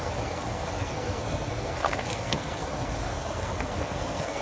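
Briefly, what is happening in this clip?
Fast-flowing shallow water from a small foreshore waterfall running steadily over gravel, with hands rinsing in it and a few faint clicks.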